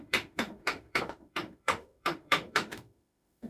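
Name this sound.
ratchet wrench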